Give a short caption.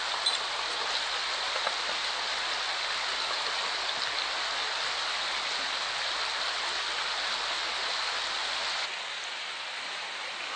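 Steady rushing outdoor background noise, tagged as running water.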